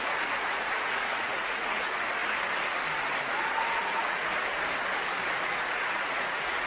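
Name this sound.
audience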